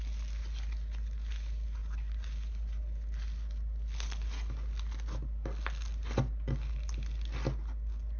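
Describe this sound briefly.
Crunchy slime made with instant snow being stretched, folded and squeezed by hand, crackling and crinkling.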